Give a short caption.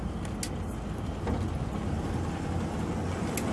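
A 1950 Buick Roadmaster convertible with its 320 cubic-inch Fireball straight-eight cruising at about 50 to 60 mph, heard from inside the car as a steady rumble of engine, wind and road noise. A few faint clicks sound over it.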